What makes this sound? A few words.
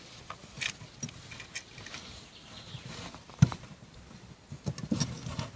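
knife scraping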